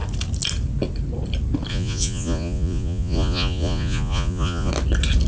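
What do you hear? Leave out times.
Close-up eating sounds: someone chewing green mango salad with crab, with wet chewing and crisp crunches throughout.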